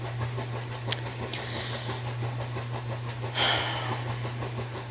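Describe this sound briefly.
A steady low hum of background room noise.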